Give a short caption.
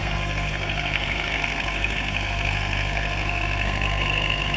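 Engine of a log-laden wooden cargo boat running steadily as it travels past on the river: a steady low drone with a higher whine over it.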